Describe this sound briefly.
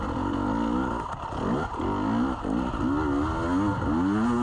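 Dirt bike engine being ridden hard, revving up and down repeatedly with several sharp climbs and drops in pitch as the rider works the throttle through tight turns.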